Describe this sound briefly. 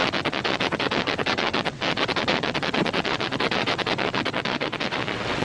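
Film projector running, its mechanism clattering in a rapid, even stream of clicks.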